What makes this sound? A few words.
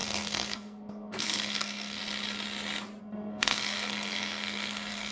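welder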